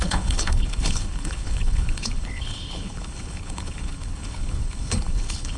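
Scattered light clicks and taps from handling a freshly caught bluegill and fishing line in a small boat, over a steady low rumble.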